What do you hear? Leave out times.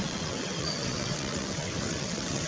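Boeing 747-8F's four GEnx-2B turbofan engines running at takeoff thrust during the takeoff roll: a steady, deep rumbling noise.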